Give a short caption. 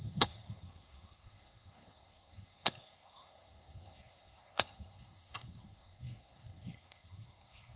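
Hoe chopping and scraping into a clay bank.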